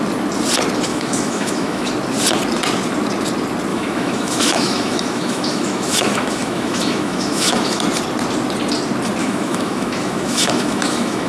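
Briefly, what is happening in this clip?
Trading cards being flipped through by hand, each card snapping or tapping against the stack as it is moved to the back.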